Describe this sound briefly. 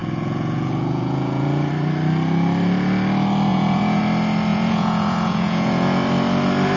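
Motorcycle engine heard from the rider's helmet on the move.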